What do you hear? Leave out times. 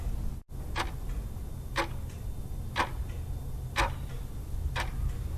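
Clock ticking at a steady, even pace over a low steady hum.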